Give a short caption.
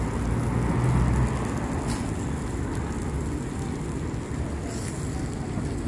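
Steady low rumble of street traffic and city background noise.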